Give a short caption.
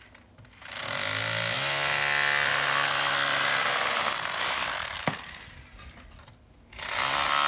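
Corded electric rotary hammer chiseling old stone veneer off a wall.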